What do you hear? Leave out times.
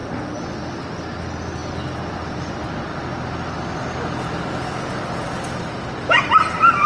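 Steady outdoor background noise with faint high chirps.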